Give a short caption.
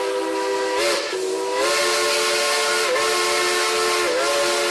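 Steam locomotive's multi-chime whistle played as a tune in a run of about six long, chord-toned blasts with short breaks.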